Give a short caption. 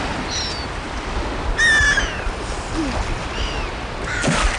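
Wild birds calling.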